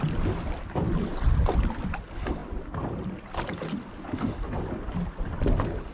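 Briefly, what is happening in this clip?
Wind buffeting the microphone in uneven gusts, with water slapping and lapping against the hull of a small fishing boat on choppy sea.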